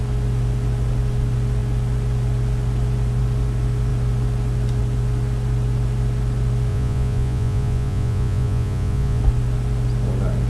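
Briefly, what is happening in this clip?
Steady electrical hiss and mains hum from the recording, with a couple of faint, brief clicks as small model parts and a screwdriver are handled.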